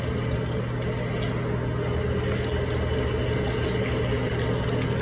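Hands squishing and handling wet Orbeez water beads in a bowl: soft, scattered wet squelches and little clicks over a steady low hum.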